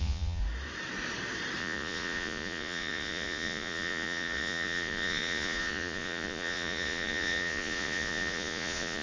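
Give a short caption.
Boeing MQ-25 Stingray's Rolls-Royce AE 3007N turbofan running on the ground: a steady high turbine whine over a rushing jet noise.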